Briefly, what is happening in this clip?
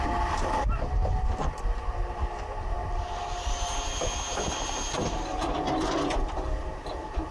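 Hand tools clinking and knocking on a generator's sheet-metal enclosure as the panel screws are worked with a screwdriver. There are scattered sharp clicks.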